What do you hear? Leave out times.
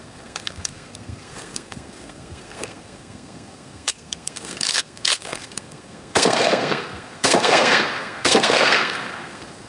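Robinson Armament XCR 5.56 mm rifle fired one shot at a time with M193 ammunition straight out of a covering of sand, each shot sharp and echoing.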